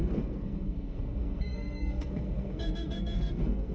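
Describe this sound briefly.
Steady road and engine rumble heard inside a moving car.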